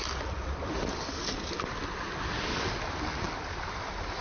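River water running and lapping, with a few light splashes and ticks, and a low rumble of wind on the microphone.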